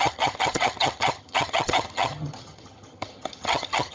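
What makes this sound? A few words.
airsoft gun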